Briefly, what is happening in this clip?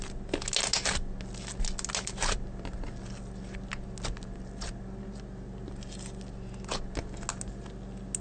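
Hands kneading, stretching and pressing a lump of slime against a stone countertop, making sticky clicks and crackles.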